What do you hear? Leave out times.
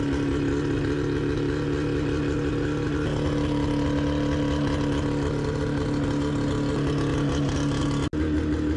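Mercury 9.9 outboard motor running steadily at idle.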